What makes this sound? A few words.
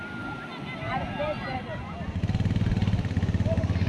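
quad bike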